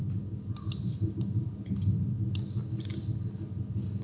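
Computer mouse clicking: several faint sharp clicks, some in quick pairs, as a colour material is applied to a wall in the software. A low steady hum runs underneath.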